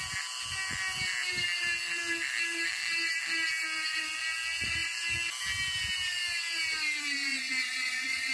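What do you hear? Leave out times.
Handheld rotary tool with a sanding drum running at high speed, sanding a steel nail clipper lever: a high motor whine that sags in pitch where the drum bears on the metal, over a gritty sanding rasp.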